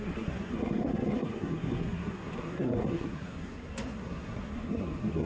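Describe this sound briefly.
JCB 535-140 telehandler's diesel engine running steadily while its hydraulics raise and extend the telescopic boom.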